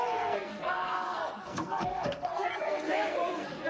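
A man screaming and shouting in a frenzy, the cries of a man portrayed as possessed by a demon, with other voices crying out around him. A couple of sharp knocks come about halfway through.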